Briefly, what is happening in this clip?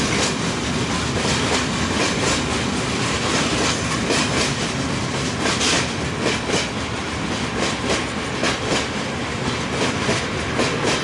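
Loaded coal train of open freight wagons rolling past: a steady rumble of wheels on rail, broken by a continual series of sharp clicks as the wheels cross rail joints.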